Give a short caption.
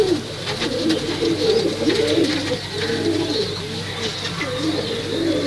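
Bankay highflyer pigeons cooing: a steady run of low, rolling coos, one overlapping the next.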